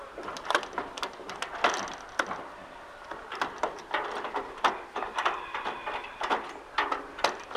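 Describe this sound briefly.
Domestic fowl clucking and calling, amid frequent sharp clicks and taps.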